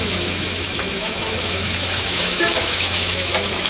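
Hilsa (ilish) fish slices sizzling in shallow oil on a large flat iron pan, with a steady hiss and a low hum underneath. A metal spatula clicks against the pan a few times as the pieces are turned.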